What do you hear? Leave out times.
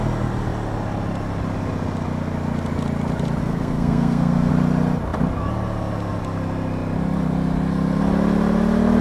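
Aprilia Tuono 660's parallel-twin engine running on the move, with a low rush of wind over the microphone.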